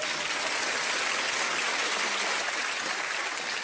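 Theatre audience applauding, a dense even clapping that eases slightly near the end.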